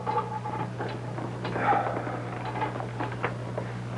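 Paper rustling with small knocks and clicks as a man settles into a desk chair and shuffles papers on the desk. A steady low hum runs underneath.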